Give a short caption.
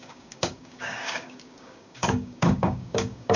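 Hammer striking plywood sheathing and framing, beating old stucco staples flat: a few light taps.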